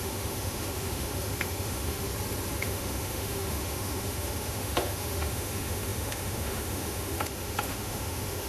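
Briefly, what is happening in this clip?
Oil sizzling steadily in a frying pan where vegetarian hamburger patties are frying, with a few light clicks.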